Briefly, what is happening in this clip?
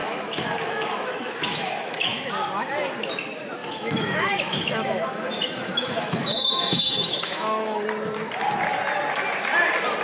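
Basketball game in a gym hall.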